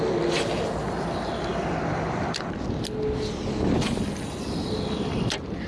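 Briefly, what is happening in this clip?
Wind rumbling steadily on the microphone, with a few sharp clicks from handling the rod and baitcasting reel during the retrieve.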